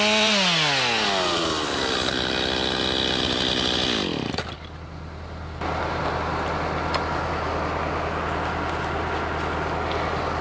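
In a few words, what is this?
chainsaw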